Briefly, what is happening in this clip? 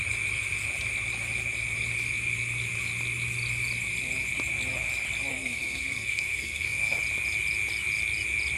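Chorus of night insects: a steady high-pitched shrill with a faster pulsing trill above it.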